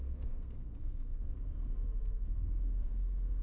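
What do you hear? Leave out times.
VW Crafter camper van driving slowly, heard from inside the cab: a steady low engine and road rumble with small rattles.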